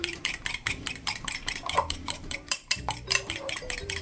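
Metal fork whisking beaten egg in a ceramic bowl, the tines clicking against the bowl in a fast, even rhythm of about seven strokes a second, with a brief pause near three seconds in.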